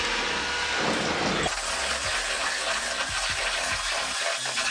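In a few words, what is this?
drill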